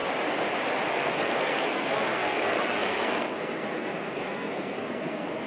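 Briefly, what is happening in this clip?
Jet engines of a C-17 Globemaster running on the ground as it moves along the runway.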